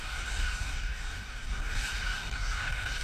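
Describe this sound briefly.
Cessna Citation 501's Pratt & Whitney Canada JT15D turbofans running at idle with a steady high whine. Heavy wind rumble on the microphone lies under it.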